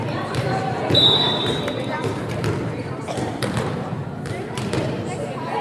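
A volleyball bounced several times on a hard gym floor, with one short whistle blast about half a second in and indistinct voices echoing around the gymnasium.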